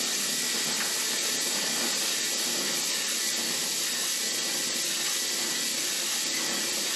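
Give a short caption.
A drill spinning a cylinder hone inside the bore of a Briggs & Stratton 11 hp engine block: a steady, loud whir and abrasive scraping hiss.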